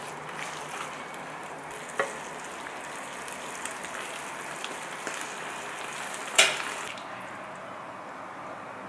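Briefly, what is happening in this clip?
Pasta being tossed through a creamy tomato sauce that is simmering in a frying pan, with a steady low sizzle, wet stirring and scattered light clicks of a silicone spatula against the pan.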